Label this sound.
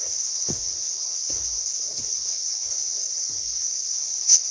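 cicadas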